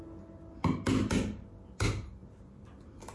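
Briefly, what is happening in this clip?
Kitchenware knocking.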